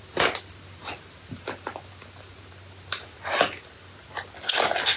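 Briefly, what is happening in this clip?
Fingers and nails picking at and prying open the tucked flap of a small paperboard blind box: scattered soft scrapes and clicks.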